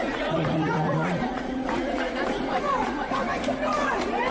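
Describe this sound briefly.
Crowd chattering in a large gym hall.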